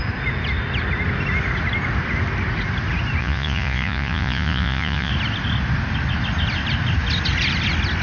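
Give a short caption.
Short chirping animal calls, repeated many times over a steady low rumble.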